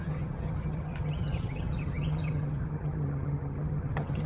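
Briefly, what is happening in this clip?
Birds chirping outdoors: a few short whistles.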